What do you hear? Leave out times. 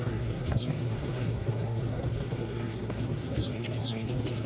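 Natural outdoor ambience: many short, high bird chirps scattered throughout over a steady high insect whine.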